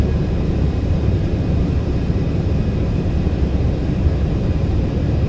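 Steady cabin noise inside an Embraer 190 airliner in flight on approach: an even low rumble of the General Electric CF34-10E turbofan engines and airflow, heard through the fuselage.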